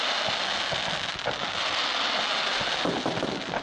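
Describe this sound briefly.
Firework fountains spraying sparks.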